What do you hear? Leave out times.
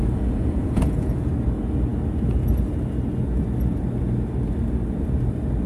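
A motor vehicle engine pulling away and accelerating.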